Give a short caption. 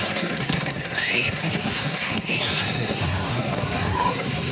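Arrma Vorteks brushed RC truck driving fast on tarmac: steady electric motor and drivetrain whine over rough tyre rumble.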